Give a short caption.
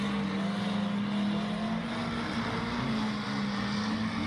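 Engines of several pre-1980 banger racing cars running and revving over and over, pitch rising and falling, with tyres spinning and skidding on the dirt track.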